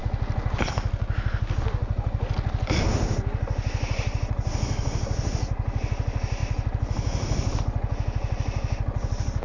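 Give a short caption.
Yamaha MT-15's single-cylinder engine running at low revs as the motorcycle rolls slowly down a rough cobbled stone track, with scattered knocks and rattles from the bike jolting over the stones.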